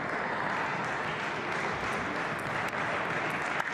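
Steady hubbub of a busy table tennis hall: a wash of crowd noise and many matches under way, with scattered sharp clicks of table tennis balls striking tables and bats.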